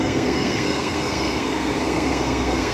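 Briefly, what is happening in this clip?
Six-car Transperth electric multiple-unit train running past at speed, a steady rumble of wheels on rails with a thin high whine through it. Freeway traffic hums underneath.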